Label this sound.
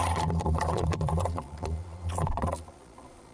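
impact wrench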